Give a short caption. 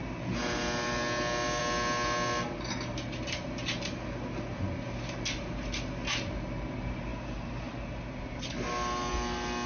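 Grand Teton pellet stove running with a steady fan hum.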